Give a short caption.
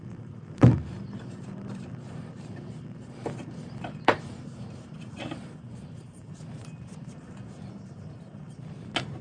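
Scattered light knocks and clicks from handling a steel meat cleaver with a new hardwood handle as it is wiped down with a cloth, ending in two knocks as it is laid on the wooden workbench. A low steady hum runs underneath.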